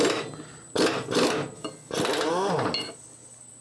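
Impact gun on a riding-mower deck pulley nut, firing in short bursts about two a second, then one longer run about one and a half seconds in as the nut breaks loose. About two and a half seconds in there is a short metallic clink, and a single knock follows a second later as the pulley comes off.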